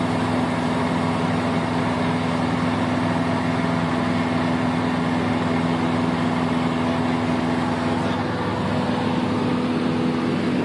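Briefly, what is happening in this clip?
Cessna 150's four-cylinder Continental O-200 piston engine running steadily at power, heard as a loud, even drone inside the small aircraft's cabin.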